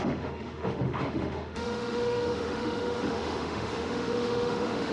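Boat motor running steadily at trolling speed, a constant hum under wind and water noise.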